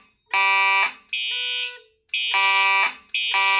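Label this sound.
fire alarm horn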